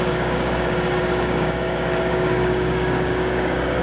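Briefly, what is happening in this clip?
Kubota four-cylinder diesel engine of a 2008 Bobcat S300 skid steer running steadily.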